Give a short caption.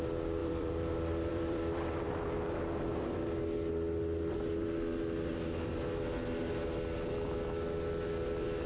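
Boat motor running steadily under way, with water and wind noise.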